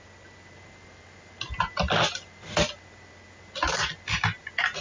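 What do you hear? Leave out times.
Typing on a computer keyboard in three short flurries of keystrokes.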